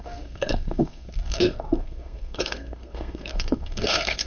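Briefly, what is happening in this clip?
Close-miked gulping and swallowing of a drink from a plastic cup.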